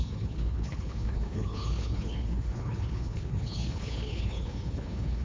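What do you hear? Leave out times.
Outdoor background of a steady low rumble.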